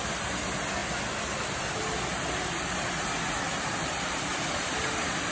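Waterfall rushing, a steady, even noise of falling water.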